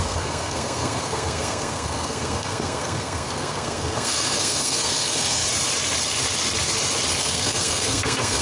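Onions with crushed ginger-garlic and green chillies sizzling in hot oil in a karahi. The sizzle turns suddenly louder and brighter about halfway through, with a few short knocks near the end.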